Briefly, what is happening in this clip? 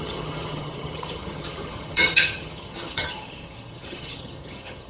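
Metal spoons and forks clinking and scraping on glass plates of chow mein. Three sharp clinks stand out.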